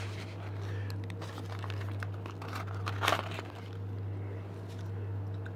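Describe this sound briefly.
A cardboard takeaway chicken box being handled and opened close to the microphone.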